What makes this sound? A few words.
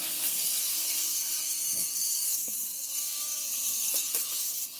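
metalworking tool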